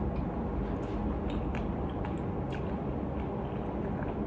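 Close-up mouth sounds of someone eating a spoonful of tapioca-and-coconut-milk dessert topped with crushed peanuts: soft chewing with a few faint, scattered clicks.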